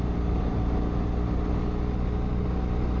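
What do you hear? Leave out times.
Motorcycle engine running steadily at road speed with heavy wind rush.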